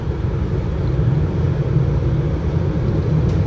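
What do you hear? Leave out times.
Adtranz GT6M low-floor tram running, heard muffled.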